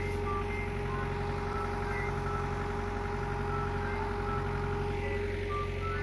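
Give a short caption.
Excavator's diesel engine running steadily at idle, with short high beeping tones at shifting pitches sounding over it.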